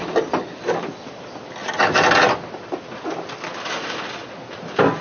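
Steel vertical pellet smoker being tipped over and laid on its back: light metal clanks, a loud scraping rattle about one and a half seconds in, and a sharp metal knock near the end.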